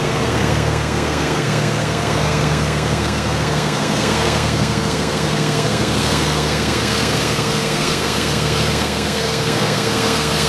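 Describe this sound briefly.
Boat engine running steadily at cruising speed, a deep drone with a slow, regular throb and a held hum, under the rush of water along the hull.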